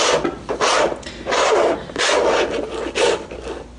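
Palette knife spreading acrylic gloss gel across a canvas in short, repeated scraping strokes, about eight of them, laying a sealing coat over a charcoal drawing.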